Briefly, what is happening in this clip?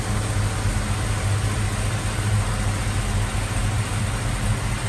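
Valiant Charger engine idling steadily, heard from inside the cabin.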